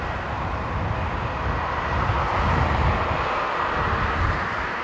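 Boeing 777-300ER's twin GE90-115B turbofans at takeoff thrust as the airliner climbs away: a loud, steady rushing noise over an uneven, rumbling low end.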